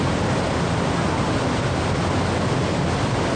Shifen Waterfall, Pingxi District, New Taipei City - waterfall
waterfall, tourist
Zoom H2n MS+ XY
New Taipei City, Taiwan